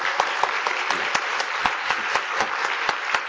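Audience applauding steadily. One set of louder, sharper claps stands out at about four a second.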